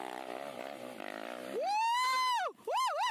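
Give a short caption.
Dirt bike engine running under load as the bike climbs a steep hill, its note wavering slightly.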